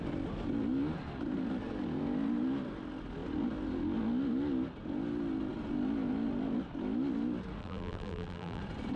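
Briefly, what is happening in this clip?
Enduro motorcycle engine ridden off-road, revving up and down over and over, its pitch rising and falling in short swells as the throttle is opened and closed.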